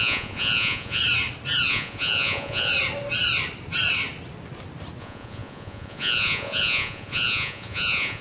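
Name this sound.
jay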